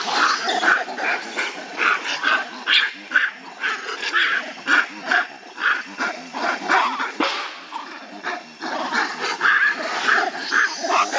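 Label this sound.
monkey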